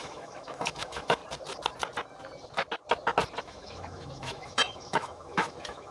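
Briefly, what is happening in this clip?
Kitchen knife slicing an orange bell pepper on a wooden cutting board.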